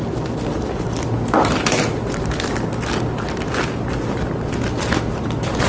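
Plastic courier mailer bag crinkling and rustling as it is cut open with scissors and handled, with a few sharp clicks, the loudest about one and a half seconds in.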